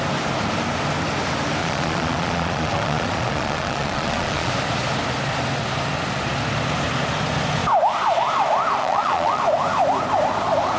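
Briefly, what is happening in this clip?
Vehicles driving through flood water, with rushing, splashing water over engine noise.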